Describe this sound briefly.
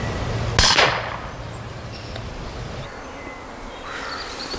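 A single air rifle shot.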